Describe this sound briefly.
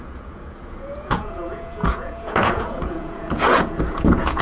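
Mostly quiet room tone.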